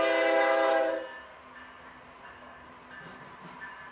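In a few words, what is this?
train horn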